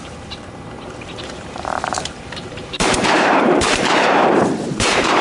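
Three shotgun shots fired at a pair of ducks flying overhead, the second less than a second after the first and the third about a second later, each followed by a long echoing wash. A short buzzy duck call sounds just before the first shot.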